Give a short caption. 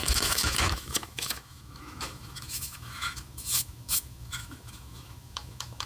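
Hands handling a small plastic smart speaker and its packaging: scattered light clicks and rustles.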